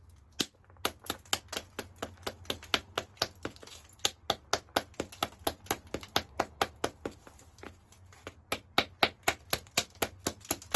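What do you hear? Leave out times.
A small hand stone tapping along the edge of a hornstone (chert) biface held on a leather pad.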